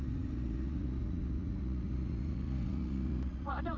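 Motorcycle engine running as the bike is ridden, its note climbing gently in pitch through the middle and changing abruptly near the end.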